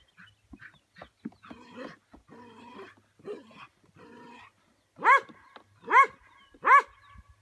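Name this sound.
goat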